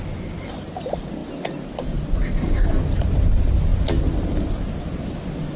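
Rod and baitcasting reel being handled while fishing from a small boat: four sharp clicks, the loudest near the end, over a low steady rumble.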